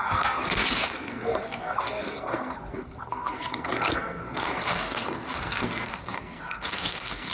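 Soft crunches, taps and rustles of a fast-food burger being put together by hand: fries piled onto the patty and the bun pressed down on top, with a louder rustle near the end.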